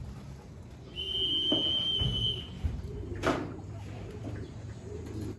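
Racing pigeons cooing, with one steady high whistle about a second in that lasts about a second and a half, and two sharp knocks.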